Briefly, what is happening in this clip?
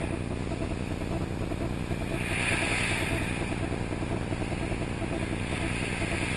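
Small waves breaking and washing up a sandy beach.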